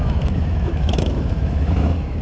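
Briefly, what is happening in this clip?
Harley-Davidson Softail Standard's Milwaukee-Eight V-twin running steadily at low speed as the bike rides off in a column of motorcycles.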